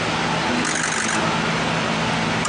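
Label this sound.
fuel injector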